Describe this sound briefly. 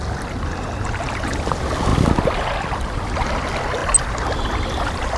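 Small waves lapping on a rocky lakeshore, with wind rumbling on the microphone and a few faint clicks.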